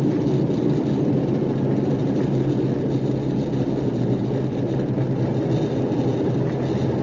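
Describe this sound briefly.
Cabin noise of a high-wing turboprop airliner rolling along the runway after touchdown.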